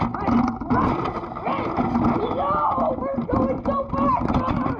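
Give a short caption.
Voices talking and calling out, too unclear to make out words, with knocks and rubbing from the plastic Playmobil toy helicopter as it is swung around by hand.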